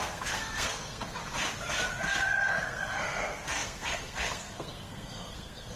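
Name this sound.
animal call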